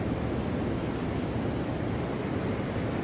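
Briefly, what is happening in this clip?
A fast mountain river rushing over boulders: a loud, steady roar of white water.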